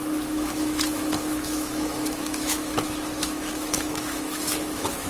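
Cards being dealt one by one onto a cloth-covered table: faint, scattered soft taps and rustles of card on card and cloth. A faint steady hum sits underneath and stops about five seconds in.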